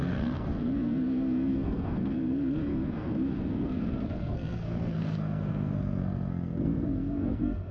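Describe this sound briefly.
Dirt bike engine revving up and down repeatedly as the throttle is worked, its pitch wavering quickly.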